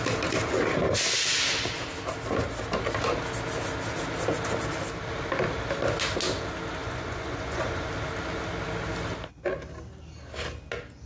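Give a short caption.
Toothbrush scrubbing a plastic power-drill housing in a basin of water: a continuous scratchy rubbing broken by frequent small knocks of plastic against plastic.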